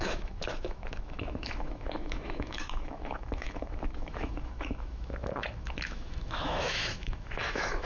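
Close-miked biting and chewing of a soft filled cake: a string of quick wet mouth clicks and smacks, with a longer breathy rustle near the end as another bite is taken.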